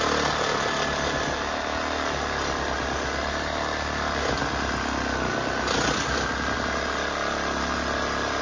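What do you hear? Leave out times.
Handheld power tool working on a rusted, seized sway bar link end bolt. There are a few small clicks and knocks first.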